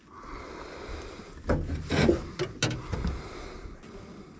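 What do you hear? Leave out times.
Knocks and rubbing of handling in an aluminium boat as a caught rainbow trout is brought aboard.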